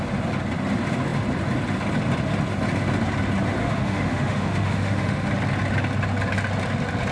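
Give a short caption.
Kubota DC-70 rice combine harvester's diesel engine running steadily under load as it harvests.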